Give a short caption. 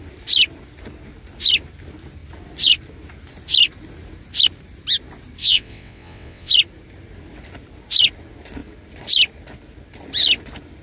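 Milk squirting from a cow's teats into a metal pail of frothy milk during hand milking.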